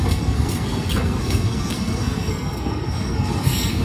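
Humsafar Express passenger coaches rolling slowly past: a steady low rumble with a regular clicking of wheels over rail joints.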